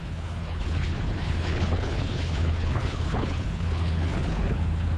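Wind buffeting the microphone and water rushing along the hull of a 40 ft trawler under way, over the steady low drone of its diesel engine.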